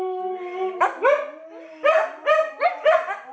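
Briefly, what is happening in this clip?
Several Siberian huskies howling together: long, overlapping howls at different pitches that slide up and down, mixed with quick short barks and yips.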